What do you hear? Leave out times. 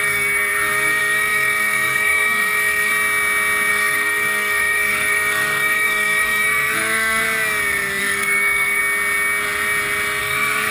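Riding lawn mower engine running steadily at high speed through a tall upright exhaust stack.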